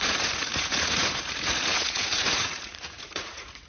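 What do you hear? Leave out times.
Mylar foil balloon crinkling and tearing as it is handled and cut.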